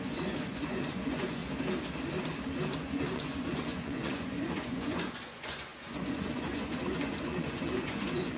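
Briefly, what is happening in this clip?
Louisville Slugger LXT composite fastpitch bat being rolled by hand through a bat-rolling machine to break it in: a steady low rumble of the rollers on the barrel with frequent small clicks.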